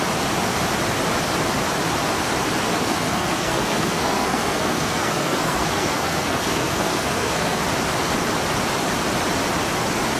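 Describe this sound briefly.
Whitewater of a steep creek rapid pouring down a slide between boulders: a steady, loud rush of water.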